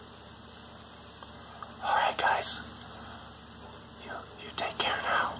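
A person whispering close to the microphone in a few short breathy bursts, about one and a half seconds in and again near the end, over a faint steady hum.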